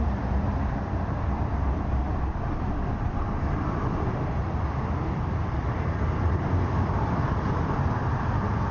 wien-donaustadt, motorway underpass
ambience nature vs. the new S2 motorway
Vienna, Austria, 2 July 2011